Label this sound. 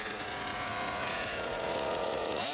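RC truck engine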